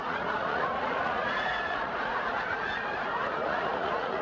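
Studio audience laughing loudly, many voices at once, the laughter held throughout.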